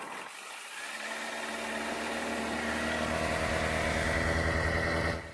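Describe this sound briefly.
Kawasaki ZX-9R inline-four engine idling steadily on choke, just started with fresh oil. It grows gradually louder.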